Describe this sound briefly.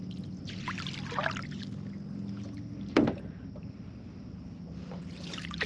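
Dip net swept and splashed through shallow water.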